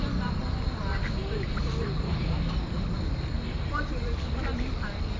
Hsichih, New Taipei City - An old man with a duck
Early in the morning a group of elderly people in the lake, Being fed the ducks on the lake, Binaural recordings